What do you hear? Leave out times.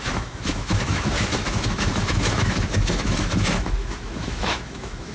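A poodle scratching and digging at a bedsheet with its front paws.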